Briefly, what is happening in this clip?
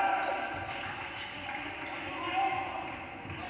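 Basketball being dribbled on a hardwood gym floor during live play, with players calling out to each other, all echoing in a large gym.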